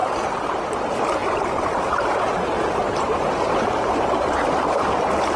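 Soft, steady underwater bubbling and gurgling, with a couple of brief bubble blips.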